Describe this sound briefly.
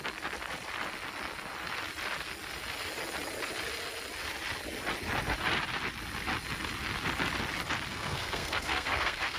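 Mountain bike going down a dirt trail: wind rushing over the camera microphone, mixed with tyres crunching on dirt and the bike rattling over bumps.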